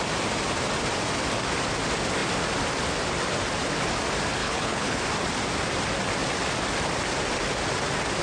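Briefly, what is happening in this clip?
Waterfall.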